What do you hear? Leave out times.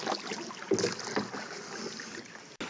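Paddle strokes in calm water beside a small boat.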